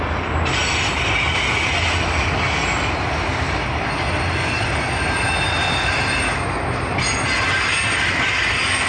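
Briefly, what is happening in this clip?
Freight cars of a long freight train rolling past on the rails: a steady rumble of steel wheels over track, with a faint high wheel squeal at times.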